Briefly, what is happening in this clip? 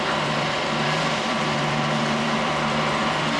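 Engine of a barge-mounted crane running under load while lifting a boat.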